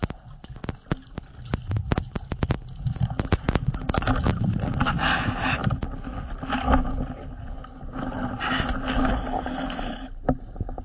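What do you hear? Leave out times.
Underwater sound of a freediver's duck-dive.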